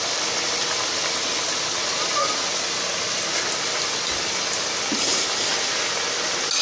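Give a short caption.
Potato strips deep-frying in hot oil, a steady sizzle.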